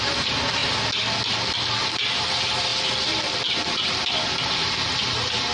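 Fried rice being stir-fried in a steel wok over a gas burner: a steady sizzle and hiss, with repeated scrapes and taps of the metal spatula against the wok.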